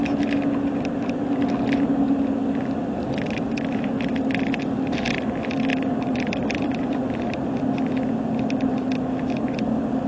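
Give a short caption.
Steady road and engine drone heard from inside a moving car.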